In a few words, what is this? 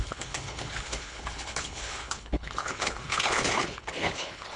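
meat mixing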